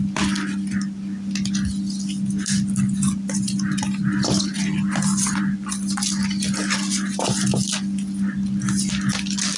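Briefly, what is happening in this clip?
Sheets of printed cardstock being shuffled, slid and set down on a desk: scattered rustles and sharp taps.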